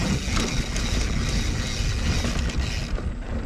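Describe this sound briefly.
Mountain bike being ridden over a dirt trail: wind rumbling on the camera microphone over tyre noise, with the bike rattling over bumps.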